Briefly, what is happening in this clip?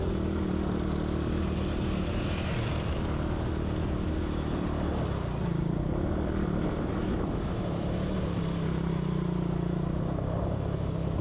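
An ATV engine running steadily under way, its pitch rising and falling as the throttle changes.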